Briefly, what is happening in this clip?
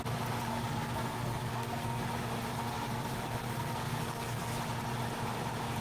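Salmon and sliced onions frying in a pan, a steady sizzle over a constant low hum, with a few light knocks of a wooden spoon against the pan.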